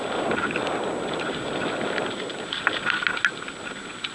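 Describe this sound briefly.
Mountain bike descending a dirt forest trail, heard from the rider's own bike: tyres crunching over the ground and the chain and frame rattling and clicking over bumps.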